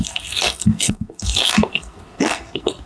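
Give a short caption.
Close-miked biting into and chewing crunchy food.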